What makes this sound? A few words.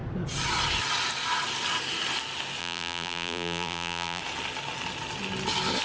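frying food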